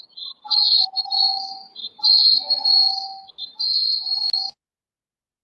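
A loud, high-pitched whistling tone on the video-call audio. It comes in several stretches broken by short gaps and cuts off abruptly about four and a half seconds in.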